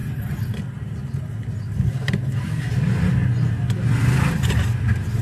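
A steady low background rumble with a few light clicks as the plastic Bluetooth speaker casing is handled.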